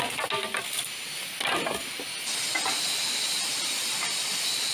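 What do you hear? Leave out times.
Steady high hiss with several sharp knocks and clinks over it.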